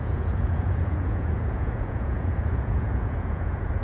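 Steady low outdoor background rumble of an urban roadside, with no distinct single sound standing out.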